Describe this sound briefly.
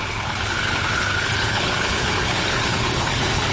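Police motorcycle engine running as the bike rides along.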